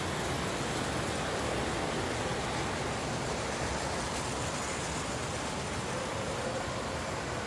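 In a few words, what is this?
toy train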